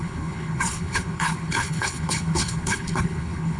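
A metal spoon tapping and scraping on a pan as red chili powder is spread over ground spices: about ten light taps, roughly four a second, over a low steady hum.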